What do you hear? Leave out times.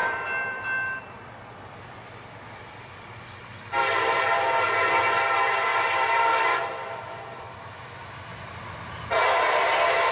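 Norfolk Southern SD60E diesel freight locomotive approaching.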